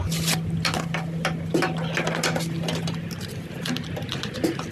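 Irregular small clicks and crackles of a plastic blister pack and card backing being handled and pried open to free a fidget spinner, over a faint steady hum.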